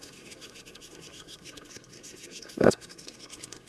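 Hockey tape being wound tightly around a wooden bat handle: faint crackling and rubbing of the tape pulling off its roll and hands smoothing it on. A single short knock comes a little under three seconds in.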